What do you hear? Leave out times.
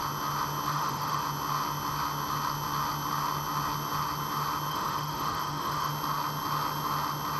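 Twin motors and propellers of an RC airplane droning steadily in flight, heard from a camera on board the plane.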